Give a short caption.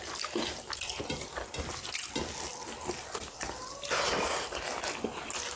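Two people eating rice and fish pakoda curry with their hands: close, wet chewing and smacking mouth sounds with many small clicks, louder in a few short spells.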